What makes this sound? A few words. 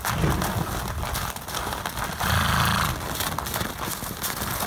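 horse hooves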